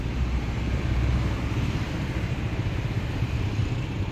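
Street traffic: motorcycles and other vehicles passing close by over a steady low engine sound.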